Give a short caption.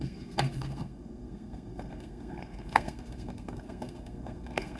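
Cardboard and paper packaging handled by hands: scattered rustles, scrapes and small clicks as sleeve, box and insert are moved.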